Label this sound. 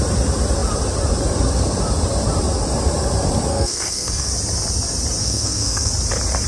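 cicada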